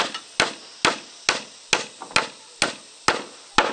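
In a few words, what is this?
hammer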